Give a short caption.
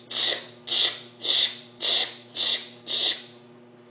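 Sawing sound.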